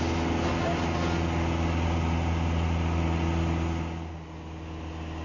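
Light aircraft's piston engine and propeller droning steadily, heard inside the cabin. The sound dips briefly about four seconds in, then comes back.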